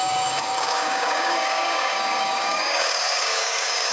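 Milwaukee Fuel cordless deep cut band saw cutting through a 0.065-wall, half-inch by inch-and-a-half metal tube: the motor and blade run at a steady pitch through the cut, then stop as the cut finishes.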